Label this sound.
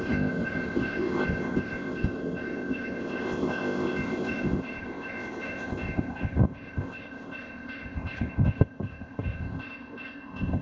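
passenger train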